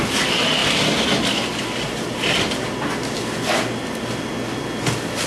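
A large board being lowered onto a freshly mortared countertop and pressed down by hand: a scuff as it goes down about half a second in, then a few scattered soft knocks.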